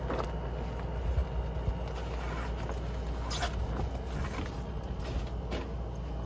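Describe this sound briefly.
Old vinyl RV slide-topper awning being worked loose and slid out of its rail: scattered scrapes and rustles of the fabric and its roller, over a steady low hum.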